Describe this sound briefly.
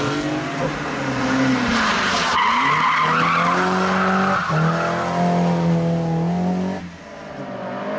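Rally cars driven hard through a tight bend one after another, first a Porsche 911, later a Mercedes 190E saloon. Each engine revs high, drops in pitch on lift-off and climbs again as the car accelerates out, with tyre squeal as they slide.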